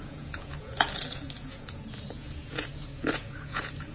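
Dry vermicelli sticks being bitten and chewed: a string of short, sharp, irregular crunches.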